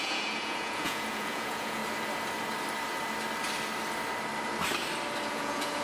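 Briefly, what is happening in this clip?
Automatic socket welding machine on an LPG cylinder production line.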